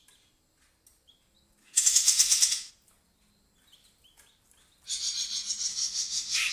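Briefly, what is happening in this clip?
Caged jenggot mini songbird singing.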